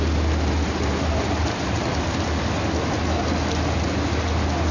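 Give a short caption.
Steady heavy rain falling during a thunderstorm, with fine drop ticks over an even hiss. A steady low rumble runs underneath.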